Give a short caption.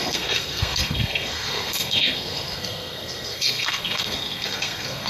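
Small birds chirping, short high calls scattered throughout.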